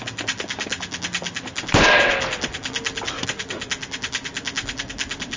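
A single handgun shot about one and a half seconds in, with a long echoing decay. Under it runs a fast, steady ticking.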